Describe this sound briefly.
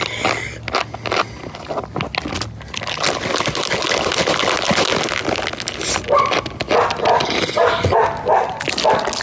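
Close handling noise of a plastic Diet Coke bottle and its screw cap.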